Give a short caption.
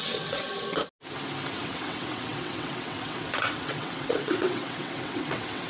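Hot oil sizzling as stuffed pastries deep-fry in a wok, with sharp clinks of a metal spoon against the pan.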